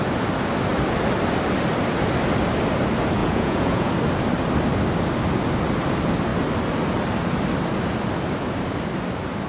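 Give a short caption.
Ocean surf.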